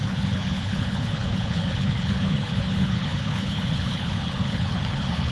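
Case IH 8250 combine and a tractor pulling a grain cart running together while harvesting corn, the combine unloading grain into the cart on the go. A steady, deep engine drone with no change in pace.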